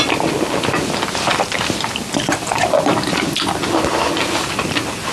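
A person chewing fresh cherries close to the microphone: irregular wet mouth clicks and soft bites.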